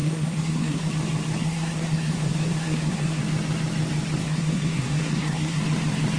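Car engine idling steadily with a low hum. A brief rustle comes near the end.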